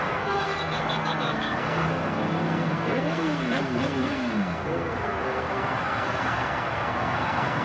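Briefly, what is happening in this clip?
Motorcycles riding along a motorway: a steady rush of engine and road noise.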